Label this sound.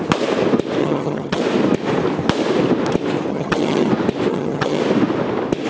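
fireworks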